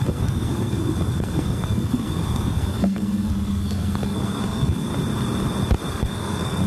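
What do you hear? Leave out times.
Voyager 2 Plasma Wave Subsystem (PWS) recording played as sound: a dense crackling hiss with a thin steady high tone.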